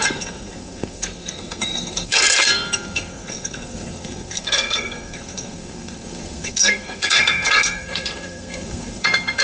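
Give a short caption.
Ratchet clicking in short bursts as the flex plate bolts on a DT-466E crankshaft are run down.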